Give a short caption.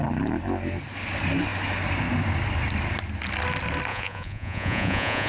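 Can-Am Renegade 800 ATV's V-twin engine, fitted with a full Muzzy exhaust, revving up and easing off over and over as the quad churns through deep water.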